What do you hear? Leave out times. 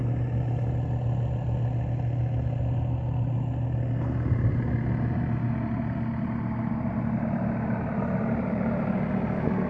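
An engine running steadily with a low hum, its tone wavering slowly now and then.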